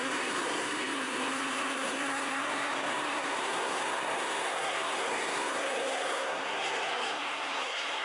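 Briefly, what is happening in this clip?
Semi truck's diesel engine running at full load as it pulls a weight sled, with a steady drone and heavy roar.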